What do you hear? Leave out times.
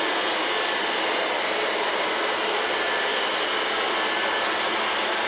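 LL-302 robot vacuum cleaner running as it drives across the floor: the steady, even noise of its suction fan and brushes, with a few faint steady tones in it.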